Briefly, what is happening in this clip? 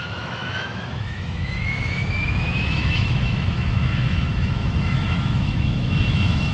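Airplane engines at take-off power.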